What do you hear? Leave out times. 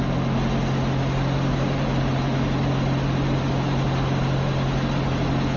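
Old farm tractor's engine running steadily while towing a hay rake through the windrows.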